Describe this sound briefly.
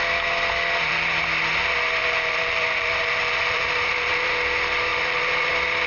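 2006 Suzuki GSX-R1000 inline-four engine running under load, with wind rushing past the helmet.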